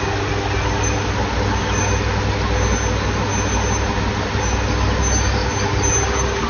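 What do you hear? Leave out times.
A faint steady low hum of background noise, with scattered faint, brief high-pitched chirps and no distinct sound events.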